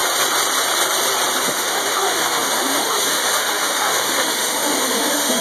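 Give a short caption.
Underground cave waterfall: water pouring down and splashing onto rock, a steady unbroken rush of water.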